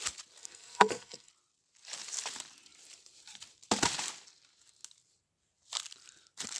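Footsteps crunching through dry leaf litter and twigs in irregular bursts, with a few sharp snaps.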